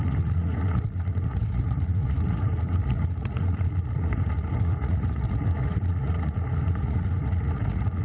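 Mountain bike riding a muddy trail, heard through a bike-mounted action camera: a loud, steady low rumble of wind and tyre noise with small rattles and clicks scattered throughout.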